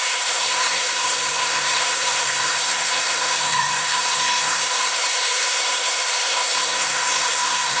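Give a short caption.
Angle grinder motor running at a steady high speed, a drill bit in its spindle boring into a wooden disc.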